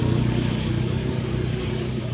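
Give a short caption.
A motor engine running steadily, fading slowly.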